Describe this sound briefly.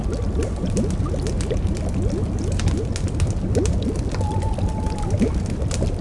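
Layered woodland ambience: an owl hooting.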